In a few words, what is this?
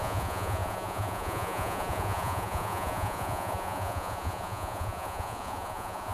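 jet airliner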